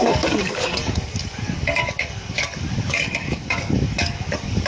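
Metal utensils, a wire skimmer and a spatula, clinking and knocking against aluminium cooking pots as chicken masala is scooped into a large pot. The clinks come irregularly, many in a few seconds, and some leave a brief metallic ring.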